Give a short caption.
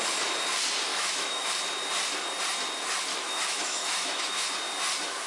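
Steady machinery noise of a hot-forging shop: a constant hiss with a low hum and a thin high whine running through it, with no hammer or press blows.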